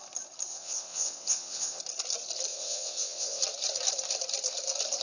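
Wire whisk beating a cornstarch-and-water slurry in a stainless-steel bowl: a fast, steady clatter of the wires ticking and scraping against the metal.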